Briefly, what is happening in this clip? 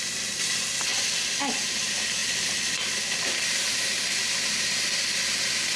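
Pork frying in a hot pan, a steady sizzle with a few clicks and taps of a spatula.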